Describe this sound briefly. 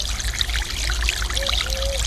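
Stream water pouring over a low ledge in a thin sheet: a steady splashing rush with a low rumble underneath.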